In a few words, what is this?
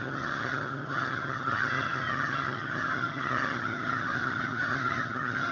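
crow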